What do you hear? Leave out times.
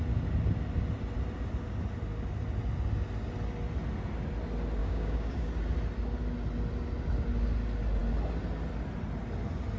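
Sumitomo SH210-6 hydraulic excavator's diesel engine running under working load while loading a dump truck.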